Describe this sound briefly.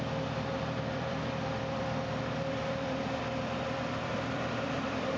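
John Deere 5830 self-propelled forage harvester running steadily while chopping maize: a continuous loud mix of engine noise and several held tones, with no pauses.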